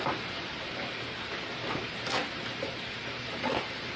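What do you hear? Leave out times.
Cardboard tinfoil box being torn open by hand, its glued flap stuck fast: about five short, sharp tears and cracks.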